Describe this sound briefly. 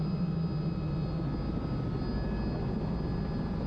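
Robinson R66 helicopter's turbine engine and main rotor running steadily during takeoff, a continuous low thrum with a steady high whine over it.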